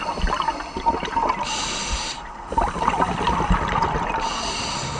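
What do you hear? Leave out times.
Scuba diver breathing through a regulator underwater.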